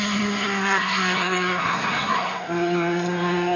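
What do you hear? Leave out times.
Škoda Fabia R5 rally car's turbocharged four-cylinder engine at high revs as the car passes at speed.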